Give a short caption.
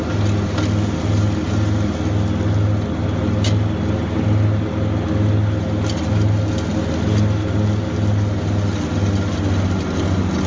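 Grasshopper 325D mower's diesel engine running steadily with the Power Vac blower and cutting deck engaged, a pulsing low hum under a steady drone. A few sharp clicks come through over it.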